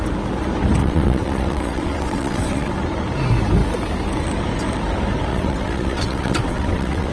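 Steady rumble of a car heard from inside its cabin, with a few faint ticks.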